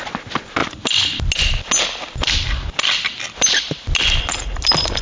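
Antler billet striking the edge of a flat stone axe blank resting on a leather pad, knapping off flakes: a rapid, irregular series of sharp knocks, some with a brief high ring from the stone. The knocking stops abruptly near the end.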